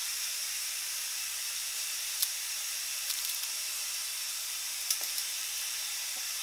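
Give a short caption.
Steady hiss of a steel pot of seasoned fish steaming on a hot stove.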